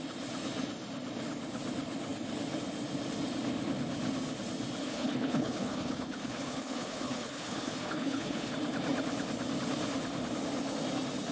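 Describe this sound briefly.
Bell 206L LongRanger helicopter running on the ground, its Allison 250 turboshaft and turning main rotor making a steady, loud sound.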